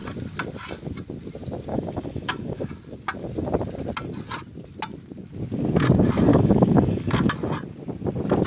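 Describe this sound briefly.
A kitchen knife slicing through an onion, its blade clicking irregularly against a metal plate, over a fluctuating low rumble.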